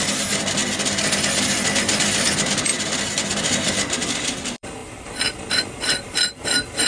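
Production machinery running with a dense, steady clatter, which breaks off suddenly about five seconds in. After the break comes a regular run of sharp mechanical clicks, about four a second, each with a short ringing tone.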